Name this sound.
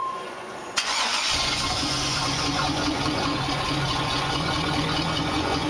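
van engine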